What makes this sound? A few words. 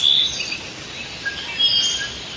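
songbird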